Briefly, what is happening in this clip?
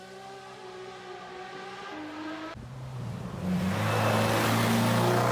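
Rally cars passing one after another at speed on a gravel stage, about five loud passes, each engine revving hard with its pitch rising and dropping through gear changes as the car approaches and goes by.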